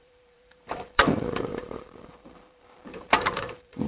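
The four-speed gear lever of a 1950 Ferguson TEA20 tractor being worked through its gate with the tractor standing still, giving several clunks and scrapes as the gears are forced into mesh, one longer scrape about a second in and two short clunks near the end. Beneath them, the tractor's engine idles as a faint steady hum.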